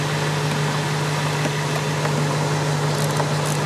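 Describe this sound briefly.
BMW 650i's N62 4.8-litre V8 idling steadily, heard from underneath the car.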